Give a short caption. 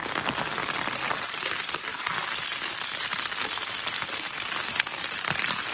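Steady rain falling, an even hiss of many drops.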